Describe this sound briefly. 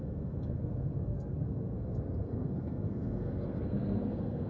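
Steady low hum of a van's engine running in slow stop-and-go traffic, heard inside the cab.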